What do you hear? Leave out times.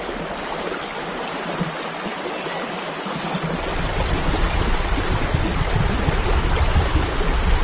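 River water rushing steadily, a dense even hiss.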